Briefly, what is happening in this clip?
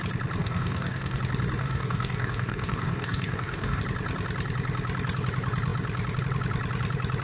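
Small boat engine running steadily at an even pace, pushing the boat along the channel.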